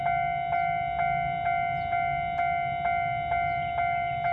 Mingde St., 花壇鄉 - in the railroad crossing
in the railroad crossing, Bird call, Traffic sound, The train passes by
Zoom H2n MS+ XY